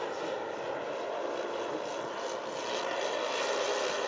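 The twelve 10 cc OS model engines of a 1:10 scale Dornier Do-X RC flying boat droning together in flight, a steady multi-engine buzz that grows louder toward the end as the model passes.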